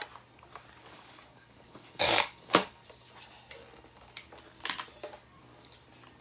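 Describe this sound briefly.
Plastic parts of a spray mop being handled and snapped together: scattered clicks and knocks with a short scraping rustle.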